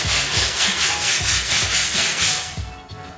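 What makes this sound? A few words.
sanding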